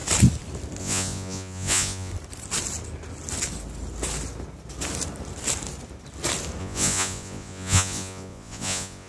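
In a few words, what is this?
footsteps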